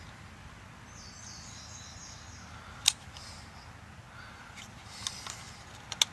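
Small sharp plastic clicks as a plastic trim tool pries at the knob of a power seat switch, the loudest about two and a half seconds in and another near the end, over a faint steady low hum.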